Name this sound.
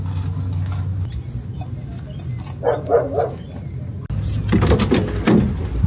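dishes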